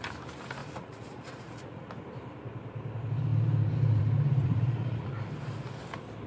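Low rumble of a passing motor vehicle, swelling about two and a half seconds in and then fading away. A few light paper rustles and clicks come first as the manual's pages are handled.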